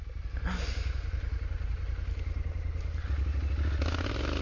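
Triumph Street Scrambler's 900 cc parallel-twin engine running as the motorcycle rides a rough dirt track, growing louder near the end.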